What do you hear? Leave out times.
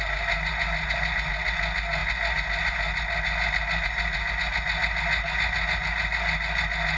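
Sand rail dune buggy engine idling steadily.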